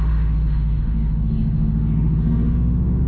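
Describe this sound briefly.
Car engine and road noise heard from inside the moving car, a steady low drone.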